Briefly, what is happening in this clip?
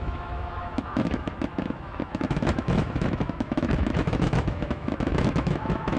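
Starmine fireworks barrage: No. 8 (8-inch) aerial shells bursting in rapid succession.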